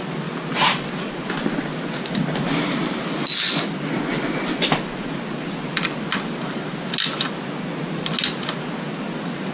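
A few sharp, separate metallic clicks and taps from hands working on the coolant hoses and fittings of a KA24DE engine bay. The loudest comes about three and a half seconds in and rings briefly.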